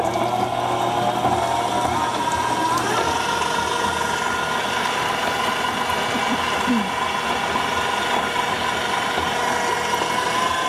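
Breville stand mixer's motor whining steadily as its whisk attachment whips solid coconut cream in a steel bowl. The whine steps up in pitch about two and a half seconds in as the speed rises, holds, then begins to drop near the end.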